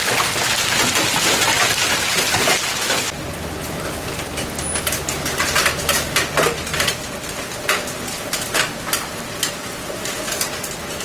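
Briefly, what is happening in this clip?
Golf-ball-sized hail and heavy rain pelting pavement and ground: a dense hiss of rapid hard impacts.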